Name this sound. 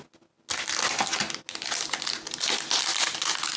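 foil wrapper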